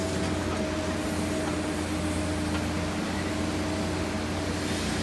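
Liebherr 954C high-reach demolition excavator running steadily, its engine holding a constant hum with a steady whine over it as the long boom moves.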